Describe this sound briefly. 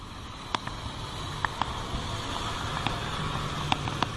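Road traffic from passing motor vehicles, with wind rushing over a bicycle-mounted microphone and many short clicks and knocks from the ride.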